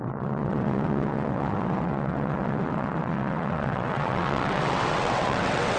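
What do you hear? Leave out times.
B-1B Lancer bomber taking off on afterburner.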